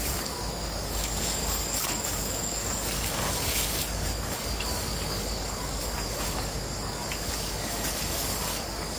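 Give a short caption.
Insects trilling outdoors in a thin, steady, high-pitched tone that comes and goes, with scattered light clicks and knocks, like footsteps and handling sounds, over quiet background noise.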